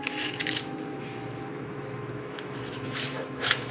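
Light rustling and clicks of a clear plastic cup of candy pieces being handled and set aside, in two short bouts: just after the start and again about three and a half seconds in, over a faint steady hum.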